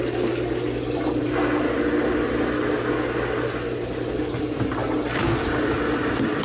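KUPPET twin-tub washer's built-in drain pump running with a steady hum, emptying the wash water through its drain hose into a toilet bowl, where it gushes and splashes. A sharp knock about two-thirds of the way through and a few light clicks near the end.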